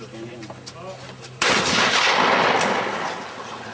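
A single trap shotgun shot, sharp and loud, about one and a half seconds in, followed by about two seconds of rolling noise that swells and then fades away.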